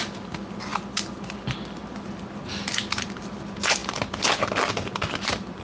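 1990 Upper Deck baseball cards being handled and sorted: a scatter of short clicks and snaps of stiff card stock being flipped and set down on stacks, with a soft rustle near the middle and the clicks coming thicker in the second half.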